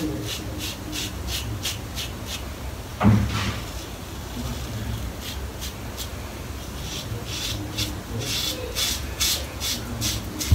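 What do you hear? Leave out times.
Gem Micromatic single-edge safety razor scraping a day's stubble off a lathered scalp in runs of short, quick, faint rasps.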